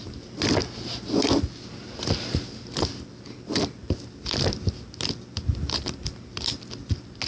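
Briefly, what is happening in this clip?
Homemade slime being handled, squeezed and stretched, giving irregular sticky clicks and crackles.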